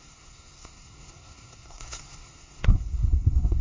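A quiet steady hiss, then a sharp knock just before the three-second mark followed by loud low rumbling: handling noise on the camera's microphone as the camera is moved.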